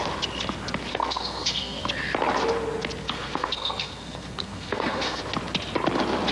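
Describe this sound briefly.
Tennis rally.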